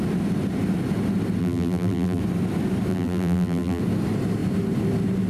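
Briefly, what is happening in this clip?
Steady low hum inside the cabin of a Boeing 767-300 airliner taxiing on its jet engines at low power.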